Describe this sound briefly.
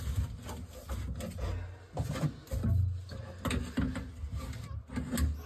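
Metal sink drain tailpiece being twisted by hand on the drain body's threads.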